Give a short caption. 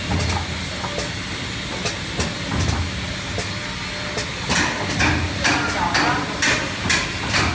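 Triangle nylon tea bag packing machine running: a steady motor hum with a thin high whine, overlaid with quick mechanical clicks and clacks from its forming and sealing stroke.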